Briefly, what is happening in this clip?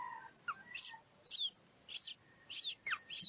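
Nestlings begging.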